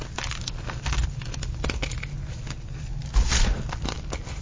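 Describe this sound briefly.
Crumbled gym chalk and cornstarch being crushed and squeezed by hand: irregular small crunches and crackles throughout.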